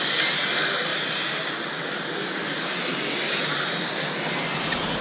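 Several 1/10-scale electric Tamiya RC touring cars racing round the track: a steady high whine of motors and gears with tyre hiss, pitch rising and falling faintly as cars speed up and brake.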